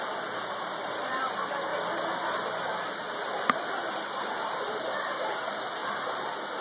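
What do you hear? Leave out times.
Steady rush of water running over rocks in a small water feature.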